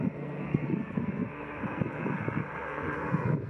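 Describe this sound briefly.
A De Havilland Dash 8 Q300's two Pratt & Whitney Canada PW123 turboprops at takeoff power as it lifts off and climbs away: a steady propeller drone under a rushing turbine noise. Wind buffets the microphone.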